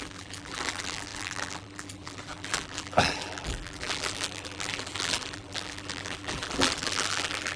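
Polythene mailing bag crinkling and rustling as it is cut open and the contents pulled out, with irregular crackles and a sharper click about three seconds in.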